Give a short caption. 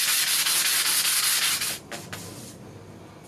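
Hand sanding of a carbon fibre tube with 400-grit sandpaper.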